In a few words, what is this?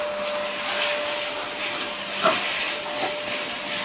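background hiss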